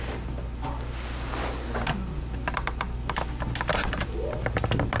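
A rapid, irregular run of light clicks and taps, several a second, starting about two seconds in, over a low steady hum.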